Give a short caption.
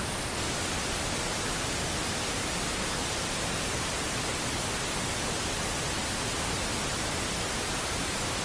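Loud, steady television static hiss, strongest in the high end.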